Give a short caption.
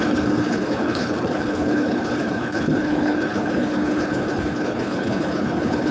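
Steady hum of a small electric motor from the airbrushing setup, running at an even level, with a few light clicks and knocks.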